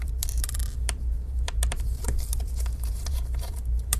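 Irregular small clicks and ticks of a T8 screwdriver working the screws out of a MacBook Pro A1502's display hinges, over a steady low hum.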